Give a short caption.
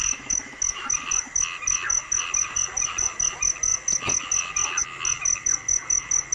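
Crickets and frogs calling together: a fast, even, high cricket chirping runs under scattered frog calls.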